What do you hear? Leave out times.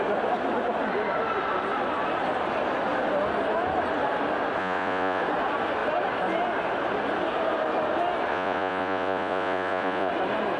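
Crowd chatter in a gymnasium: many people talking at once in a steady hubbub of overlapping voices, with no single voice standing out.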